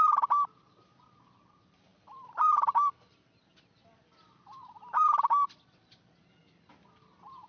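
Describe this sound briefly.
Zebra dove (perkutut) singing.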